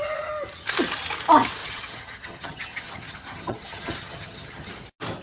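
Loose plastic packaging wrap rustling and crinkling, with scattered light clicks and handling knocks. Near the start there is a short held call, then a couple of falling calls.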